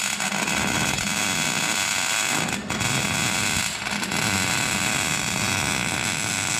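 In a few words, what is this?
welder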